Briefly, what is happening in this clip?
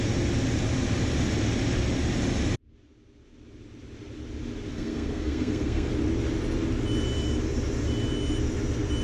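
Combine harvester running steadily while cutting corn, heard from inside the cab: a dense, even drone of engine and threshing.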